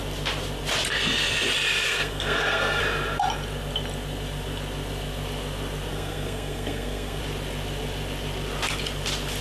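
Beer being poured from a can into a glass: a short pour from about a second in to just past two seconds, with one sharp click about three and a half seconds in. A low steady hum runs underneath.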